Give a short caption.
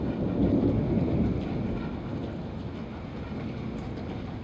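A thunder rumble over steady rain.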